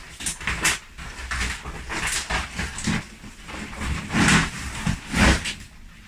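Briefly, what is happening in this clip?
Clear plastic pram rain cover crinkling and rustling in irregular bursts as it is unfolded and pulled down over the stroller's hood and seat.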